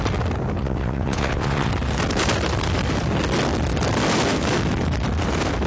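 Loud wind buffeting the microphone in the open bed of a pickup truck moving at highway speed, with the truck's road noise underneath.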